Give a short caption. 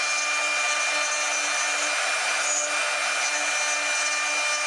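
CNC wood-carving router spindles running at a steady high whine while the bits cut into a wooden furniture leg on the rotary axis, with a constant hiss of cutting. The sound drops out for an instant late on.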